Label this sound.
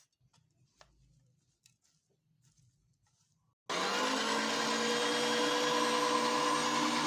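meat grinder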